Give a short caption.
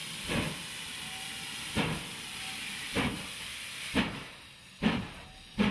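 GWR 5101 class 'Large Prairie' 2-6-2 tank locomotive 5199 starting away with a train.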